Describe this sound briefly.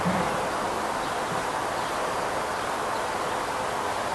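Steady background hiss of open-air ambience, with a few faint clicks or taps scattered through it.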